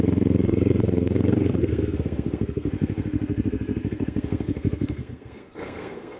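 Motorcycle engine running steadily at low speed, then dropping to a slow, pulsing idle about one and a half seconds in as the bike pulls up. The engine sound stops about five seconds in.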